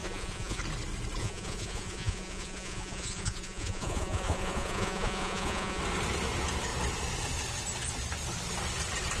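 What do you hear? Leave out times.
Pickup truck running as it backs a bass boat on its trailer down a boat launch ramp.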